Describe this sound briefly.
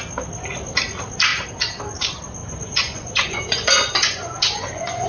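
A person eating: irregular wet chewing and lip-smacking clicks.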